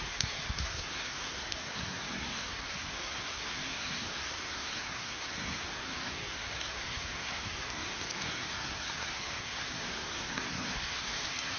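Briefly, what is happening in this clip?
Steady rain falling on a wet asphalt path covered with fallen oak leaves: an even hiss of drops, with now and then a sharper single drip tick, over an unsteady low rumble.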